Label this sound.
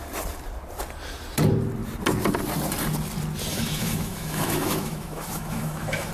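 wheelbarrow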